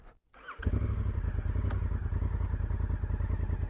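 Honda CRF1000 Africa Twin's parallel-twin engine starting about a second in, then running steadily at idle with a fast, even low pulse.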